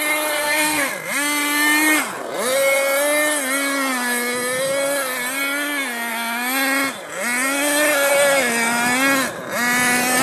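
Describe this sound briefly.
ZX21 .21 two-stroke nitro engine of a Bycmo Serie Seven 1/7-scale RC car, running on 25% nitro fuel.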